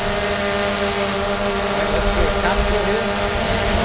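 A multirotor drone hovering, its propellers giving a steady, fairly faint hum of several even tones.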